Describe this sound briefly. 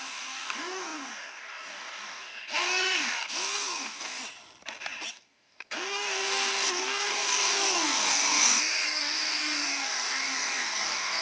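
Small electric motors of a Huina radio-controlled model excavator whining as its boom, arm and bucket work through the dirt. The pitch drops and recovers with each move, with a steady lower hum between moves.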